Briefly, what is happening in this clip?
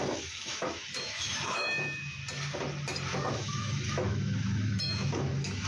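A metal spatula scrapes and knocks against an aluminium kadai in repeated strokes while chickpeas are stirred and fried in masala and oil, with a light sizzle.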